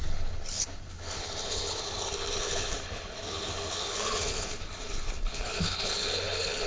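Scale RC trial truck's electric drivetrain running at crawling speed as it creeps down a loose dirt slope, its tyres working through the soil.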